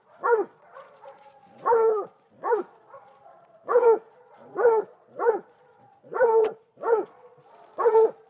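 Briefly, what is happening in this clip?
Treeing Walker coonhound baying at a hog.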